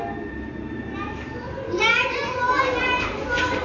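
A group of young children's voices singing or chanting together, softer at first and louder from about two seconds in.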